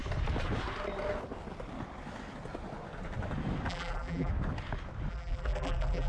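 Pro scooter wheels rolling on a concrete skatepark bowl, with wind rumbling on the body-mounted camera's microphone. Sharp clacks of the scooter landing and hitting the concrete about half a second and half a second in, and a few more near the end, with a quieter stretch in the middle.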